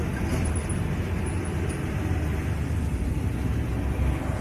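Diesel engine of a loaded truck-and-trailer running under load as it climbs a steep bend, a deep steady rumble mixed with passing road traffic.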